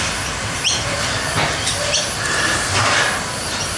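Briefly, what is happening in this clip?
Birds chirping.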